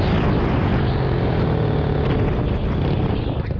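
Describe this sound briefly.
Mini bike engine running at the curb, revved in a few short sharp bursts.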